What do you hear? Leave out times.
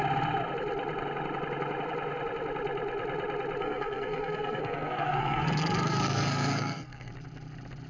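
Yamaha Serow dual-sport motorcycle's single-cylinder engine running on the move.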